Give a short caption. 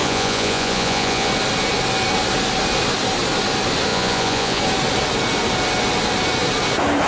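Paint-booth spray robots.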